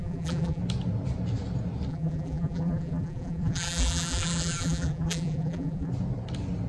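Small cordless electric screwdriver running steadily, driving a screw into a particleboard panel. A harsher, louder stretch lasts about a second near the middle, and there are a few sharp clicks.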